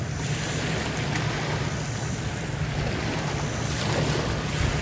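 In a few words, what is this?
waves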